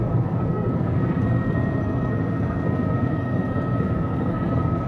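Helicopter engine and rotor running steadily, heard from inside the cabin: a constant low drone with a steady high whine over it.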